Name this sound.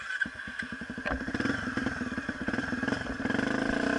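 motorcycle engine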